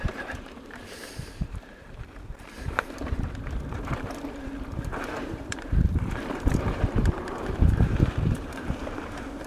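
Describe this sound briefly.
Mountain bike rolling fast down a dirt and leaf-covered singletrack: a steady low hum from the knobby tyres.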